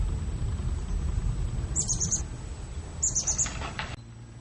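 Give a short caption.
Small birds chirping.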